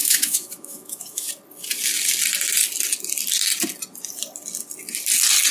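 Dry onion skin crackling and tearing as a yellow onion is peeled with a kitchen knife, in three spells of papery rustling.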